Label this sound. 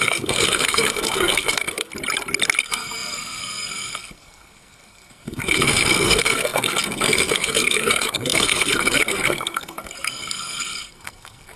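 scuba regulator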